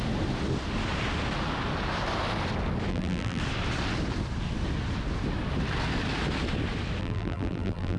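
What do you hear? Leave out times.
Wind buffeting a GoPro action camera's microphone during a fast ski-run descent: a loud low rumble throughout, with several swells of scraping hiss as edges carve turns on groomed snow.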